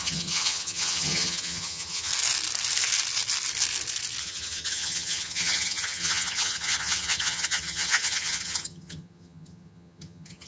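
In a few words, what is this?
crinkling material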